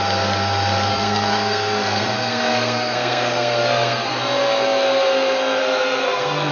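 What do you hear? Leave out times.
Krups Nespresso Vertuo capsule coffee machine brewing, its motor spinning the capsule with a loud steady whir. Several whining tones within it slowly drift down in pitch over a shifting low hum.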